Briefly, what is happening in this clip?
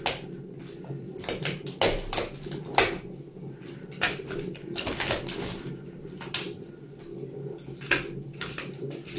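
Plastic toy train and track pieces cracking and snapping under stiletto heels: a string of irregular sharp cracks and clicks.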